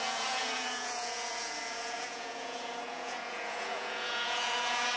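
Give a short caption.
Formula TKM racing karts' two-stroke engines running on track, their pitch repeatedly rising and falling as they accelerate and lift off through the corners, with more than one engine heard at once.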